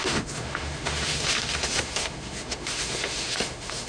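Paper and card rustling and crinkling in short, scattered bursts with light taps: the pages and tucked-in journaling cards of a handmade junk journal being handled and turned.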